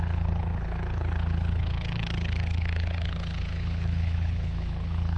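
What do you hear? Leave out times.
Helicopter running at hover: a steady low rotor beat under a turbine hum.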